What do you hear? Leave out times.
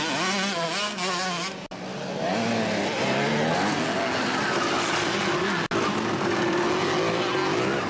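Motocross bikes' engines revving up and down as they ride the track, several overlapping at once, with rising and falling pitch as riders open and close the throttle.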